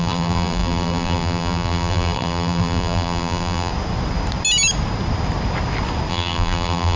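Low rumble of wind and handling noise, with one sharp click about a third of the way in and a quick run of high chirping beeps a little past halfway. The rumble grows louder near the end.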